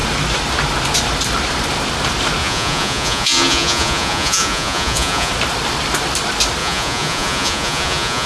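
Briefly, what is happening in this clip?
Steady rain falling during a thunderstorm.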